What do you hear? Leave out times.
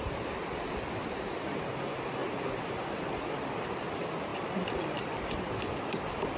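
Steady rushing of a river.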